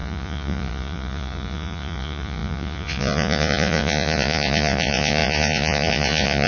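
A motorcycle engine in a steel-mesh globe of death, at first a steady low hum. About two and a half seconds in it gets much louder as it is revved and ridden, its sound pulsing rapidly, about five times a second.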